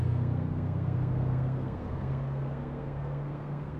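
Steady low hum of a vehicle engine with faint road noise; the hum's pitch steps up slightly about halfway through.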